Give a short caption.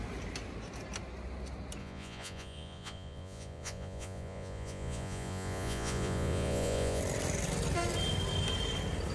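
Road traffic rumbling.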